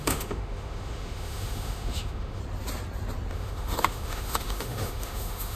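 Folding camping chairs being handled: their metal tube frames knock and click against each other a few times as they are pulled from a pile, over a steady low hum.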